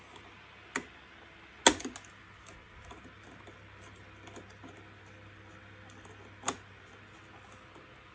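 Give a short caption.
Irregular sharp clicks and knocks of a vacuum cleaner's plastic housing and wire connectors being handled, about a dozen scattered through with a few louder ones, over a faint steady low hum.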